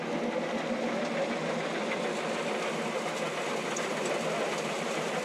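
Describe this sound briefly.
Antique flat-belt-driven feed grinder running while grinding shelled corn.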